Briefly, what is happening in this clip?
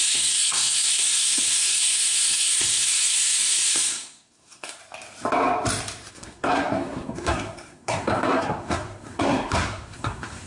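Roti dough being kneaded by hand in a large stainless-steel plate, with irregular knocks and slaps of the dough and hands against the metal.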